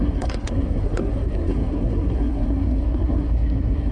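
Steady low road rumble of a car driving on a wet highway, heard from inside the cabin, with a faint constant hum from the tyres and engine. A few light clicks come in the first second and a half.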